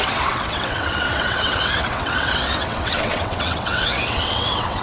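Electric motor and drivetrain of a Dromida SC4.18 RC short course truck whining as it drives. The pitch holds steady for a while, then climbs sharply about four seconds in.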